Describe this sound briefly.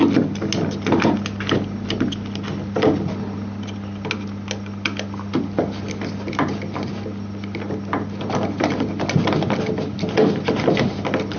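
Irregular small clicks and taps of a screwdriver on the terminal screws and of wires and the chrome metal plate being handled while the dimmer switch is wired.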